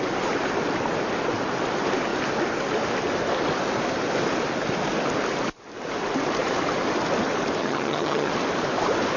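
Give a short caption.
Shallow rocky mountain stream rushing and tumbling over stones in riffles, a steady even wash of water.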